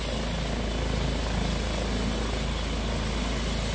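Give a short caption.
Airbus H135 twin-turbine helicopter running on the ground before lifting off: a steady turbine whine over the loud, even noise of the turning rotor.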